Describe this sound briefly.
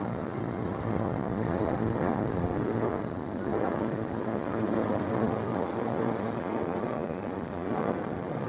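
Twin-engine jet airliner passing low overhead: a steady rushing engine noise with a thin high whine, swelling and easing slightly as it goes over.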